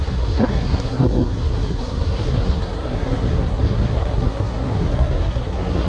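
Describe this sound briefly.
Wind buffeting the microphone of a helmet-mounted camera on a moving bicycle: a steady low rumble.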